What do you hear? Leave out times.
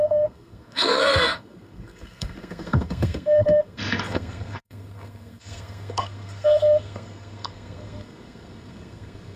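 Phone live-streaming app's call-connecting tone.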